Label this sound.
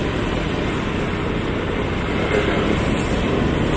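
vehicle noise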